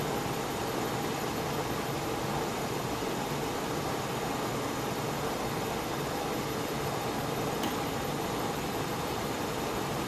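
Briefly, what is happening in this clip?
1956 Warner & Swasey 3A saddle-type turret lathe running with a steady mechanical drone.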